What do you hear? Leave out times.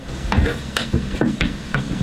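Kitchen handling noise: flour tipped into a large stainless-steel mixing bowl, with a scattering of knocks and taps as the container meets the bowl.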